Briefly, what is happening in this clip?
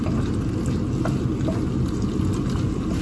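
Vegetables in gochujang sauce frying in a non-stick pan with a steady sizzle, stirred with a wooden spatula that clacks lightly against the pan now and then.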